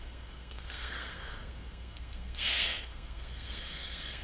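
A few mouse clicks and a person breathing close to the microphone, with one louder breath out about two and a half seconds in, over a steady low hum.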